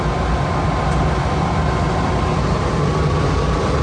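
A 95% high-efficiency mobile home gas furnace running with its burner lit and its blower fan just kicked on: a steady rush of moving air with a faint hum.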